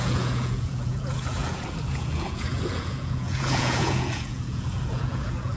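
Small waves breaking and washing up on a sandy shore, swelling twice about four seconds apart, over a steady low hum.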